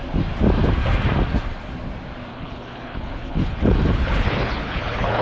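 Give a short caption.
Propeller aircraft engines droning.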